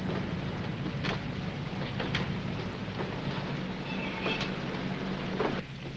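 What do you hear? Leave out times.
Steady engine drone and noisy airfield background of an airport apron, with a few sharp knocks along the way.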